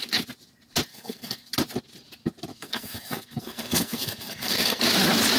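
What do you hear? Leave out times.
Cardboard box being opened by hand.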